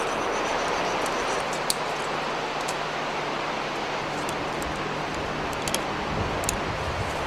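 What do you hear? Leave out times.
Metal climbing gear jangling.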